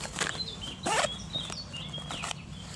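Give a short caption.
Gear being unpacked by hand.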